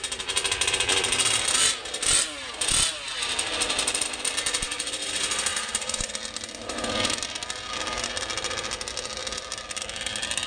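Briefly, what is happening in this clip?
Small model engines of an RC mini pulling tractor running at high speed.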